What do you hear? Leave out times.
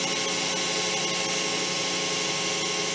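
Steady machine hum in a workshop.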